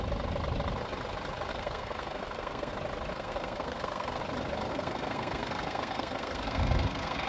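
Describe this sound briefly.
Scania G450's 13-litre inline-six diesel idling, first heard outside at the front of the truck and over the engine bay.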